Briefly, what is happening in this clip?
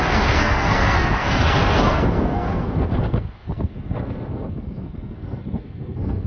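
Amtrak Acela high-speed electric trainset passing at close to 100 mph.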